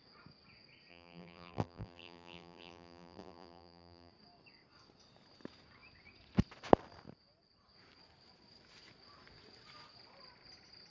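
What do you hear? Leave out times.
An insect trills continuously on one high, steady, finely pulsing note, in the manner of a cricket. It is joined now and then by short runs of quick chirps, and by a few sharp clicks.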